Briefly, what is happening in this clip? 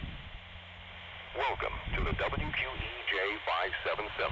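A man's voice coming back over a GMRS repeater through a handheld radio's small speaker. It sounds thin and narrow, with a steady hiss of static under it, in two stretches of talk with a pause between them.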